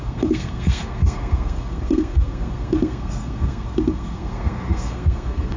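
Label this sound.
computer mouse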